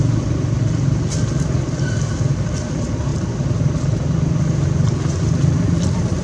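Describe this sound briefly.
Steady low rumble of motor vehicles, with a faint high hiss and a few scattered light clicks.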